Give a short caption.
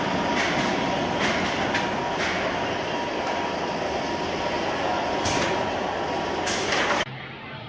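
Bolliger & Mabillard inverted coaster train rolling into the station on the overhead track: a steady rumble with a thin whine and irregular clicks and clunks.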